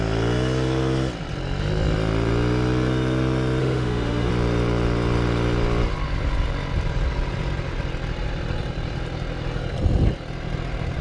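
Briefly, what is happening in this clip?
Two-stroke engine of a Puch Maxi moped with an expansion-chamber pipe, revving up and down under a rider.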